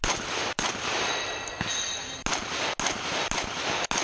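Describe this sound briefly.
Eight gunshots from a competitor's semi-automatic long gun.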